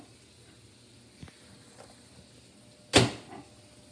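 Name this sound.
microwave door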